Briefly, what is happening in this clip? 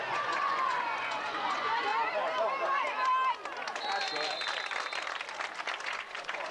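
Football crowd in the stands shouting and cheering during a play, many voices overlapping.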